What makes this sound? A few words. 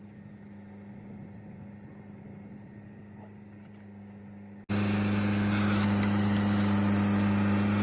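tractor engine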